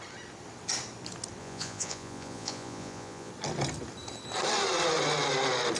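Scattered clicks of screws and parts being handled, then, about four and a half seconds in, a cordless drill whirs steadily for about a second and a half, driving a mounting screw into the trolling motor's gas piston bracket, and stops.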